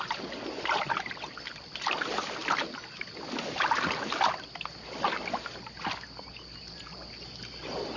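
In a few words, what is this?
water sloshing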